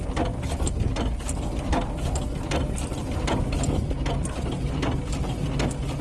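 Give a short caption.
The African Queen's small marine steam engine running under way: a steady low rumble with a repeated sharp clicking of its working parts.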